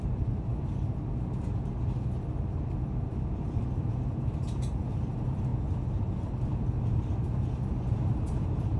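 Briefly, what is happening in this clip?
Steady low engine drone heard from inside a moving bus.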